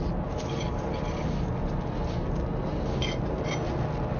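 Metal spoon spreading nut butter on a slice of bread on a ceramic plate: a few short scrapes and clicks, over a steady low background rumble.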